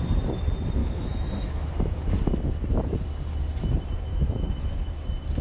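Train wheels squealing on the rails at slow speed: several thin, high squeals that shift in pitch, over a steady low rumble.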